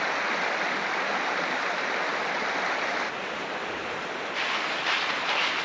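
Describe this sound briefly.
Running water of a woodland stream, a steady rush heard in several clips cut together, so its loudness and brightness jump at each cut.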